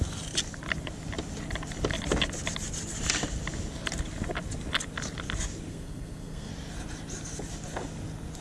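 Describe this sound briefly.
A fillet knife cutting and scraping through a blackfish (tautog) on a fillet board: a steady run of small clicks, crunches and scrapes, over a steady low hum.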